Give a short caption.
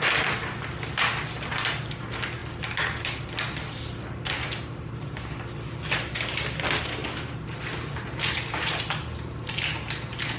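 Sheets of paper rustling and crackling in short bursts as the pages of assembly instructions are handled and turned, over a steady low hum.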